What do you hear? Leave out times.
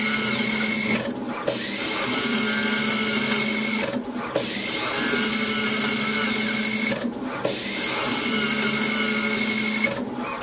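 Janome JR-V2000 series desktop screw-fastening robot at work, its electric screwdriver driving small screws one after another.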